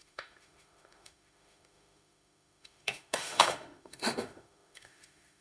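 Hand tools and a plastic chainsaw recoil-starter housing handled on a metal workbench: a few faint clicks, then a short clatter about three seconds in as the hex driver is set down, with another knock about a second later.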